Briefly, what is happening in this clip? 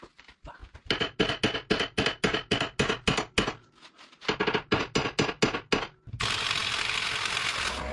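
Workshop work under a car on a lift.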